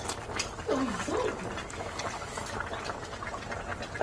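Metal tongs clicking against a simmering pan of braised pork back ribs and kimchi as pieces are lifted out, over a steady low bubbling. A brief low gliding sound comes about a second in.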